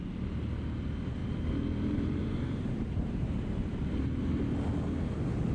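KTM 790 Duke's 799 cc parallel-twin engine running steadily through its stock exhaust while riding.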